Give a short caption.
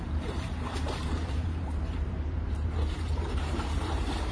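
Water splashing and sloshing as Belgian Malinois dogs wade and lunge through a shallow pool, over a steady low rumble.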